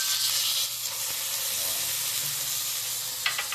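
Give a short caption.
Hanwoo chateaubriand tenderloin steak searing in hot oil in a frying pan.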